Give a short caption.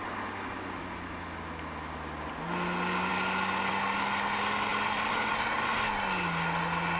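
Toyota Altezza's 1G-FE inline-six through an Apexi aftermarket exhaust, heard at the tailpipe while driving. The exhaust note rises and gets louder in several stretches of throttle, dropping back between them to a quieter, lower hum as the driver eases off for the bends.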